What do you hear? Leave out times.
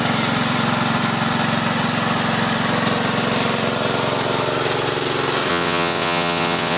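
Small engine running steadily at a constant speed, with an even hum and no change in pace.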